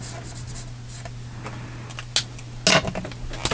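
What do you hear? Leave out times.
Copic alcohol marker nib rubbing and scratching softly on stamped cardstock as an area is coloured in, over a faint steady low hum.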